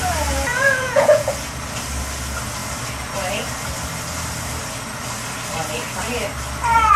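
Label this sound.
toddler crying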